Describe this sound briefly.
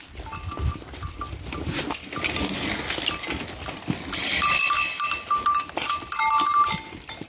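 A flock of hair sheep bleating as they crowd along with the walker.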